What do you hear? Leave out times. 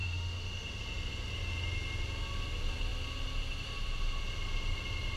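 Fendt Vario tractor driving across a field, heard from a camera mounted on its front.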